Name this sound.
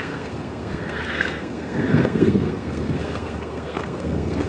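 wind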